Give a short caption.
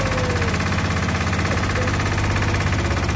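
Small boat's orange single-cylinder air-cooled inboard engine running hard under way, a fast, steady train of pulses.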